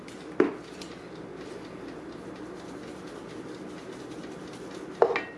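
Onion, spices and flour roux cooking gently in a stainless sauté pan on an induction hob, a steady sizzle with a low hum under it. Two short sharp knocks break it, one about half a second in and one near the end.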